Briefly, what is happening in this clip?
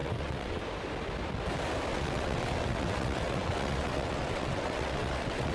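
Steady rush of airflow and engine noise in the cargo hold of a military transport aircraft flying with its rear ramp open.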